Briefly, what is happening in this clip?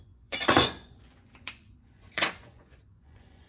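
Workshop handling sounds on a wooden workbench: a steel rule, a square and a cardboard template being picked up, slid and set down, giving scattered knocks and clinks with rubbing between.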